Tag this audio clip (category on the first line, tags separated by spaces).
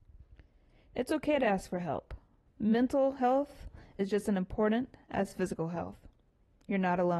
Speech > Solo speech
EndTheStigma MentalHealthMatters PSA SelfCare SupportEachOther Wellness YouAreNotAlone